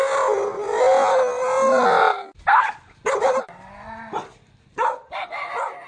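A small dog gives a long, wavering howl lasting about two and a half seconds, then yelps and barks in short bursts, about half a dozen times.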